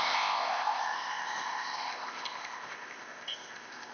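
Audience clapping and cheering for a graduate, with a long held shout in the first two seconds, the whole dying away steadily.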